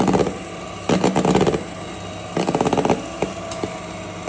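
Electric hand mixer running, its beaters whipping cream with chocolate in a plastic bowl; the steady motor hum rises four times into louder, rattly stretches of under a second as the beaters are worked through the bowl.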